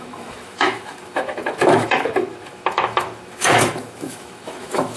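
A steel E-clip being worked onto a shaft end against a new ball bearing with a screwdriver: a series of irregular metallic clicks and scrapes, the loudest about three and a half seconds in.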